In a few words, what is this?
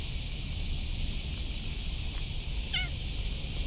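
cat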